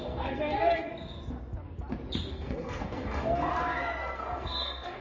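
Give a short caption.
A basketball dribbled on a concrete court, several sharp bounces during a one-on-one drive to the hoop, mixed with spectators' voices and shouts.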